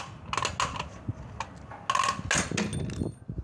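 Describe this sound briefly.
Clicks, knocks and metal clinks of the plastic air-filter housing and carburetor being worked loose and pulled off a petrol generator's engine.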